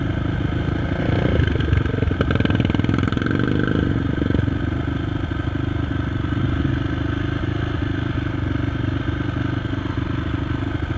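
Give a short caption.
Honda TRX450 quad's single-cylinder four-stroke engine running steadily at low revs, heard from the rider's seat.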